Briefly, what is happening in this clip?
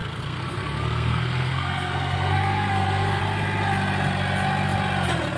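John Deere 5036D tractor's three-cylinder diesel engine working a front loader.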